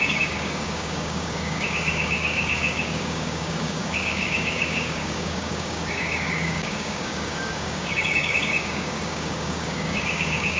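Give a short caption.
A small animal calling.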